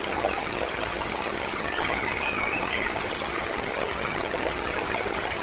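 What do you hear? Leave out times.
Shallow woodland stream running over rocks, a steady rushing babble.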